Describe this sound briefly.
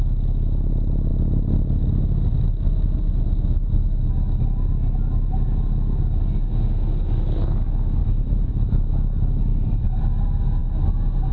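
Harley-Davidson Road Glide Ultra's V-twin engine running steadily under way, heard from a camera mounted on the bike, with a rumble of wind and road noise.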